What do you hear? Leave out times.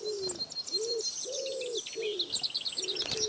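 Birds calling.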